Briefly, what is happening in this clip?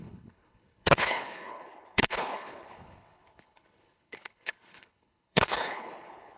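AR-15 rifle firing six shots.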